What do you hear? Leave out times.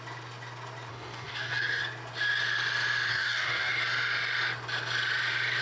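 Wood lathe running with a steady low hum while a hand-held turning tool cuts a small spinning hard-maple spindle.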